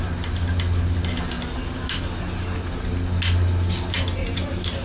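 A handful of sharp, irregular metallic clicks and taps as small parts are fitted by hand to a Homelite chainsaw engine's cylinder and crankcase, over a steady low hum.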